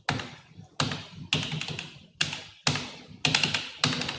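Computer keyboard keys pressed one at a time: slow, separate keystrokes, about two a second, around eight in all.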